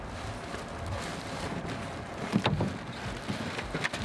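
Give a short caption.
A cardboard shipping box being pulled up off a compact refrigerator: cardboard and foam packing scrape and crackle, with plastic wrap rustling.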